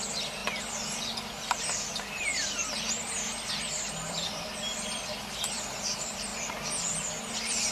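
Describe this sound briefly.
A flock of starlings chattering: many short, overlapping falling whistles and chirps, with a low steady hum coming and going underneath.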